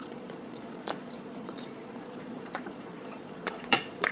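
Close-up eating sounds of French toast being chewed, with a few sharp clicks of a fork against a ceramic plate, bunched near the end.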